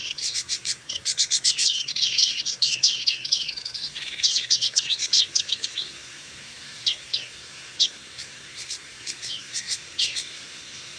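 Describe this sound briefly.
Small songbirds chirping and chattering in quick runs of high notes, several birds overlapping.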